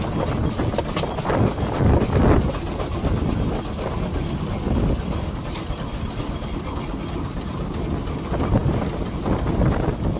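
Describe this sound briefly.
Vintage steam engines running: a steady low mechanical sound with a few sharp clicks.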